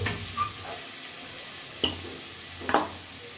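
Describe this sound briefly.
Fried potato cubes sizzling in hot oil in a metal kadai, with a steady hiss.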